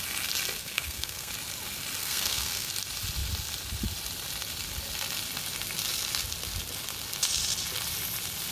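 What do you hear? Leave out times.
Beef steak frying, a steady crackling sizzle, with low bumps now and then as the meat or pan is handled.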